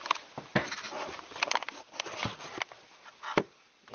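Small objects on a cluttered workbench clicking, knocking and rustling as things are handled, with a sharper knock near the end.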